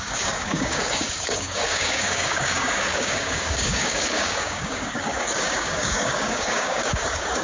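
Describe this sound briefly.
Water sloshing and splashing as African elephants wade and bathe in a pool, a steady wash of water noise with a few sharp ticks. Wind buffets the microphone now and then.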